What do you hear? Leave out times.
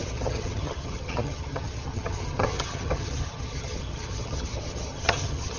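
Whiteboard eraser wiping across a whiteboard.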